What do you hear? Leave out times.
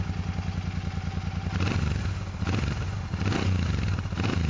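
Royal Enfield Shotgun 650's air-cooled 650 cc parallel-twin on its stock exhaust, idling just after start-up with a steady pulse.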